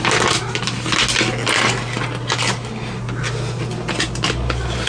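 Small clear plastic bag crinkling as it is handled and torn open by hand: a dense run of short crackles over the first two and a half seconds, then a few scattered ones.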